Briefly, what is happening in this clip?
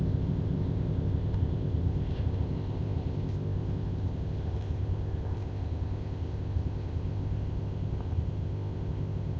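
Heavy diesel engine of a 2011 Peterbilt semi truck running steadily while driving with a loaded trailer, heard from inside the cab.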